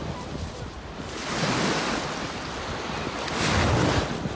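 Choppy lake water washing in small waves at the shore, with wind on the microphone; the wash swells twice, about a third of the way in and again near the end.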